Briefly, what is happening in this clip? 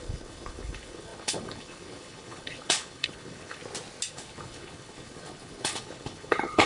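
Cooking at a wood-fired stove: scattered sharp clicks and knocks of chopsticks stirring sticky rice in a steaming pot, over a steady hiss.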